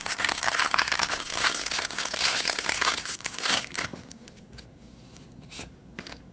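A foil trading-card pack wrapper torn open and crinkled for about four seconds, then a few light clicks and rustles as the cards are handled.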